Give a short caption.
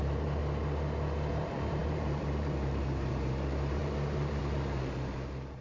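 Skiff's outboard motor running with the boat under way, along with the rush of wind and water.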